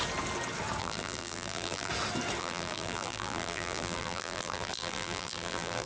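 Hot pot broth bubbling steadily in a copper pot, with several sharp clicks of chopsticks against bowls in the second half.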